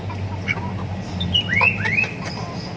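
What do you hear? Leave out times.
Domestic ducks calling in short quick groups of three or four falling calls, several times over.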